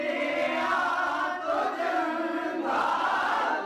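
Unaccompanied male voices singing a naat, with long held notes.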